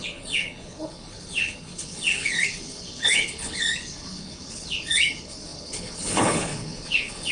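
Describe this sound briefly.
Birds in an aviary chattering busily.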